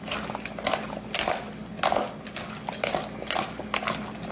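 Metal tongs tossing a chopped tomato, cucumber and onion salad in a plastic bowl: irregular clicks and scrapes of the tongs against the bowl and the wet vegetables.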